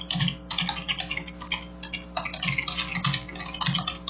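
Typing on a computer keyboard: a quick, irregular run of key clicks with short pauses between bursts.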